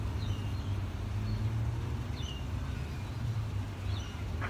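A few faint, short bird chirps over a steady low hum, with one small click near the end.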